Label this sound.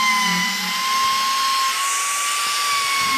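trim router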